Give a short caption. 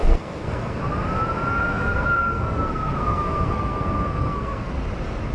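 Typhoon wind and heavy rain make a steady rushing noise.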